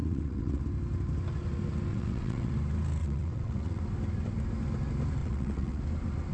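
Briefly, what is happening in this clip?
Quad ATV engine running continuously while riding a forest trail.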